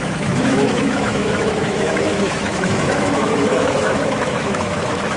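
Water trickling and running steadily through a fossil-panning trough.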